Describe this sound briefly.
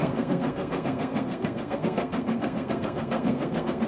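MB BF120.4 crusher bucket on a Hyundai excavator crushing rubble: a steady, dense rattling clatter of stone as crushed material falls from the bucket, over the drone of the excavator's engine and hydraulics.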